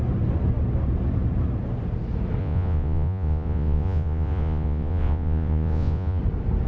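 Steady low rumble of a passenger ferry's diesel engine under way, mixed with wind buffeting the microphone and water rushing along the hull. A few brief splashes of wash come through in the second half.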